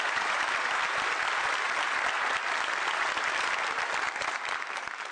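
A large audience applauding: dense, steady clapping of many hands that tapers off near the end.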